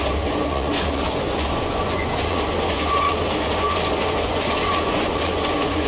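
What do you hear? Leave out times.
Passenger train running along the track, heard from beside a moving carriage: a steady, loud rumble of the wheels on the rails.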